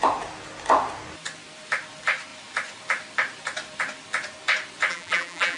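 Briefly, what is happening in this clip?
Cleaver chopping a red horn chili into thin strips on a bamboo cutting board: three slower knocks of the blade on the board.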